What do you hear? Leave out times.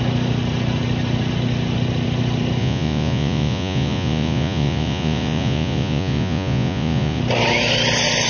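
Small gasoline engine on a portable bandsaw mill idling steadily.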